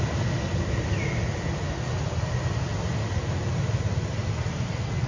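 Steady low outdoor rumble with a thin high steady tone over it, and a brief falling chirp about a second in.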